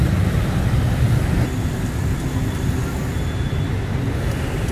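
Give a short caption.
Steady city street traffic noise, mostly motorbikes running past on a busy road.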